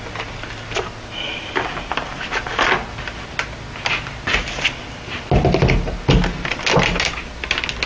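Plastic clicks, taps and rattles of a small disposable spray-gun cup and its lid as the lid is pressed and snapped on. There is a short high squeak about one and a half seconds in, and a busier run of clicks in the second half.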